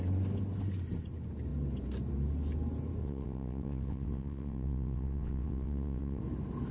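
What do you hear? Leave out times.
A car's engine and road noise heard from inside the cabin while driving, a steady low rumble whose engine note shifts up and down in pitch as the speed changes, with a few short clicks and knocks.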